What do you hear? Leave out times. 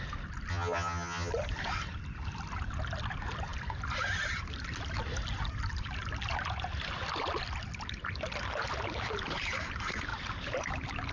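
Water lapping and splashing lightly against a plastic kayak hull, with scattered small splashes and drips over a steady low rumble.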